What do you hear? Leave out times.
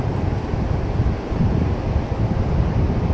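Wind buffeting the microphone, giving irregular low rumbles over a steady outdoor hiss.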